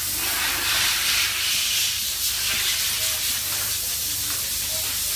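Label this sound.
hiss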